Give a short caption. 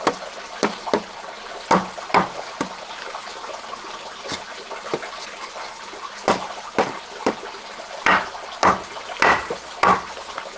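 Sharp knocks of a tool striking wood, in irregular groups.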